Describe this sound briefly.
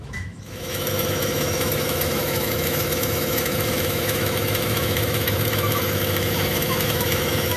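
Arc welding on a truck's rear axle housing.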